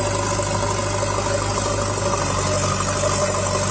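Diesel engine of a JCB 3DX backhoe loader running steadily and loud at a constant pitch, with a slight change in its note about halfway through.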